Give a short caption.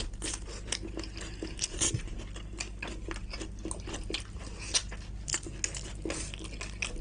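Close-miked eating: two people chewing mouthfuls of rice and chicken curry, with many short wet mouth clicks and smacks, and fingers scooping rice from plates.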